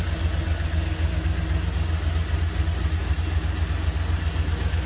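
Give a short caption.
Butler Performance Pontiac V8 in a 1955 GMC pickup idling steadily with a deep, even note.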